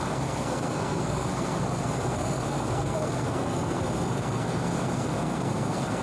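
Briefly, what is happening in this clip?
Steady roadside traffic noise: motorbike and car engines running and passing close by.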